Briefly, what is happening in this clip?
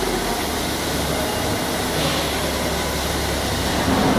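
Vessel spinning and beading machine running with a stainless steel drum in it: a steady mechanical running noise.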